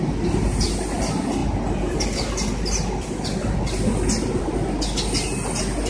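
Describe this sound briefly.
Semi-automatic pet underpad packaging machine running.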